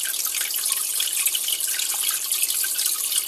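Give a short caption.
Aquarium water trickling and dripping steadily, with a fine crackle of many small drips and splashes.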